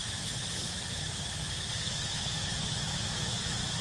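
Steady outdoor background noise: an even hiss with a continuous high drone and a low rumble underneath, and no distinct calls or knocks.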